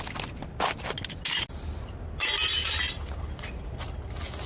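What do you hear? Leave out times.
Scattered light metallic clicks and scrapes as loose copper tubes are handled.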